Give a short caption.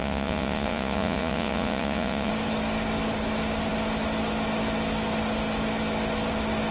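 Kawasaki Versys 650's parallel-twin engine running at a steady cruise, its pitch holding constant, over a steady rush of wind and road noise from riding at speed.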